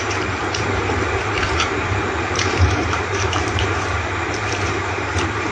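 Steady background hiss with a low hum, and faint clicks scattered at irregular moments.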